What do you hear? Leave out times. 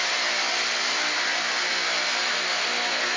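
Loram rail grinder passing at work, its rotating grinding stones running against the rail in a steady, loud hiss, over the drone of its diesel engines.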